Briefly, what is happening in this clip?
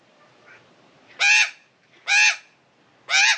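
Female Australian magpie giving six loud, strident squawks.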